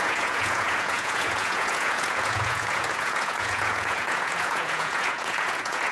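A roomful of seated people applauding: dense, steady clapping that holds at an even level throughout.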